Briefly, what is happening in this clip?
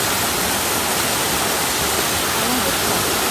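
Waterfall cascading over rock into a pool: a steady rush of falling water.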